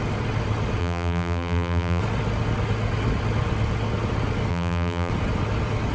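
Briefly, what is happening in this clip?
Allis-Chalmers 7030 tractor's six-cylinder turbo diesel running steadily under load, pulling a John Deere 566 round baler through the windrows.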